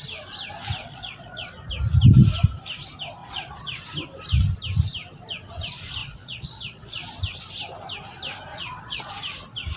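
Soft charcoal chunks crumbling and dropping in hand onto a pile of powder, giving a few soft thuds, the loudest about two seconds in. A bird chirps rapidly throughout, a steady string of short falling chirps several a second.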